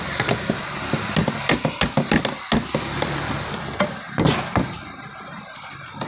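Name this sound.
knocking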